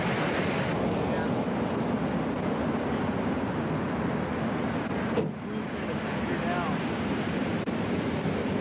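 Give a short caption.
Steady rushing roar of breaking surf mixed with wind on the microphone.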